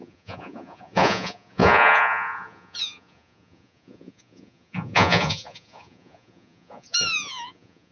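Two loud knocks a little over half a second in, the second ringing on briefly, and a short clatter about four and a half seconds in. Later a young kitten gives one high mew that falls in pitch, followed by a single soft tap.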